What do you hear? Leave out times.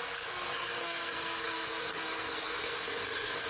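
Dewalt 20V MAX XR cordless electric chainsaw: a short blip of the chain.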